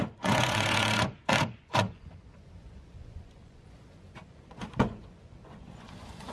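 Cordless drill driving screws into a cedar cold frame's lid: two runs of about a second each, then two short bursts, then quieter handling with a single knock about four and a half seconds in.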